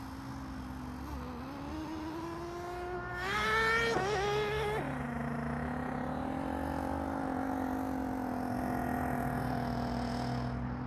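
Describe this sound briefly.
Radio-controlled Thunder Tiger ST1 stadium truck's motor running at a steady high pitch.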